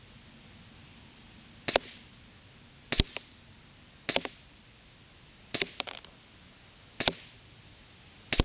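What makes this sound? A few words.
airsoft pistol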